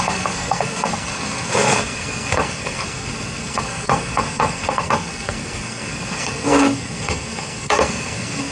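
Chopsticks stirring and mashing rice into sizzling webfoot octopus and pork belly bulgogi in a yellow aluminum pot. The utensils click and scrape against the pot again and again over a steady sizzle.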